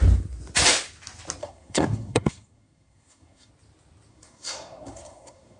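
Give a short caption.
Close handling noise on plastic ceiling-fan parts.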